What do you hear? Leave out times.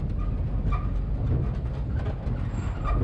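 Truck driving over a rough dirt road, heard from the open cargo bed: a steady rumble of engine and tyres, with the steel cargo-bed frame rattling and clanking continuously as it bounces.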